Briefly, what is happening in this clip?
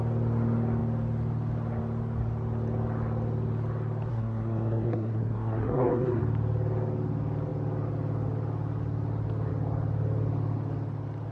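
Steady low hum of a running engine.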